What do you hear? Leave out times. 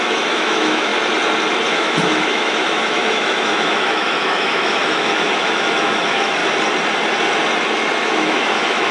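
Radio-controlled scale model Caterpillar D9 bulldozer crawling on its tracks: the steady mechanical running of its electric drive and tracks.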